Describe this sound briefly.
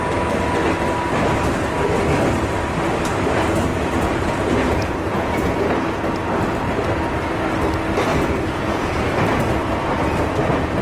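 A JR 211 series electric train running along the line, heard from the cab.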